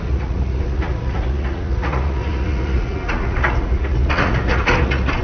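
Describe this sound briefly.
Low, steady rumble of a Korean Air Airbus A330 airliner's jet engines on approach, with scattered short high ticks through it.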